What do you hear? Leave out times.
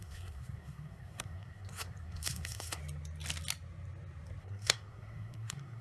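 Washi tape rolls being handled by hand: scattered small clicks and short rustles or tearing sounds as the tape is picked up, unwrapped or peeled, over a steady low hum.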